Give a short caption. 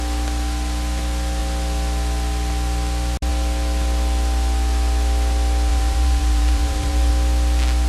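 Steady electrical hum with a constant hiss, one of its higher tones pulsing regularly.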